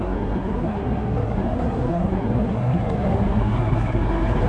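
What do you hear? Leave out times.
Running noise of a moving passenger train heard from inside a couchette car: a steady rumble of wheels on rails.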